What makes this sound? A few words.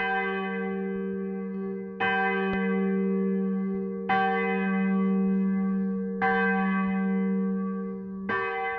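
church bell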